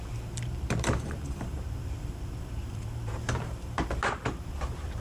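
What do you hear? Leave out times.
Plastic trim clips clicking and snapping as they are pried out of a car's plastic engine-bay air-duct cover.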